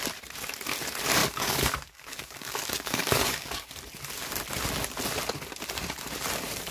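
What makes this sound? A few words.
mailer envelope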